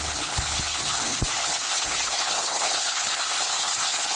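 Whole green chillies frying in a little hot oil in a stainless steel kadhai: a steady, loud sizzle.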